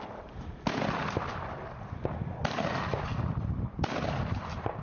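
Three loud rifle shots about a second or two apart, each followed by a long rolling echo, with fainter cracks between them. The rifle is a POF P308 semi-automatic in .308.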